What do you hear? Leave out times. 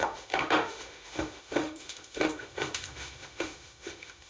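Chunks of hardened baking soda being bitten and crumbled: a long run of crisp, irregular crunches that come in clusters with short pauses between them.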